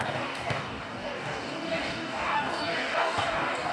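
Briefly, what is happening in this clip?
Indoor basketball game in a large, echoing gym: players' and onlookers' voices and shouts overlapping, basketballs bouncing on the hardwood floor, and a few short high-pitched squeaks.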